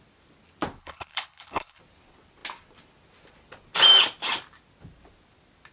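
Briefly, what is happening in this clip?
Handling noises as a metal wire basket and a cordless drill are moved about: scattered light clicks and knocks, with a few short scraping rustles.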